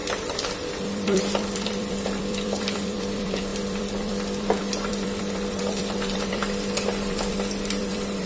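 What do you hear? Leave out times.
Egg frying in oil in a small pan on a gas burner: a steady sizzle dotted with scattered crackles and pops.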